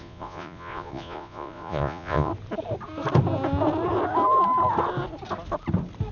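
A crowded flock of Ross broiler chickens clucking and calling. From about one and a half seconds in, many calls overlap and grow louder, with one drawn-out call about four and a half seconds in, and they ease off near the end.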